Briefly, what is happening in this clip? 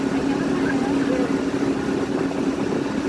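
Motorboat engine running steadily at speed, with water rushing past the hull and churning in the wake.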